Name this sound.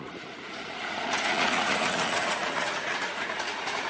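train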